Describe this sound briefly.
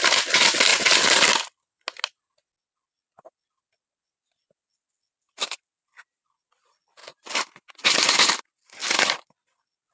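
Plastic soda bottles being handled, crackling in several bursts.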